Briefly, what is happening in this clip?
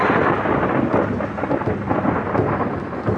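Ambient soundtrack.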